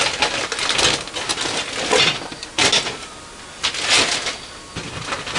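Plastic bags of model-kit parts crinkling and rustling as they are handled, in several separate handfuls with short pauses between them.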